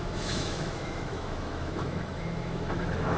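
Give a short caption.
Western Star semi truck's diesel engine running steadily in third gear direct, fully loaded, on a downhill, heard from inside the cab.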